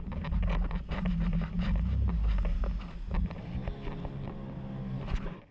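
Jet ski engine running under throttle over choppy water, with wind on the microphone and rushing spray. Several sharp knocks as the hull slaps the waves; the engine note bends around three and a half seconds in and eases off near the end.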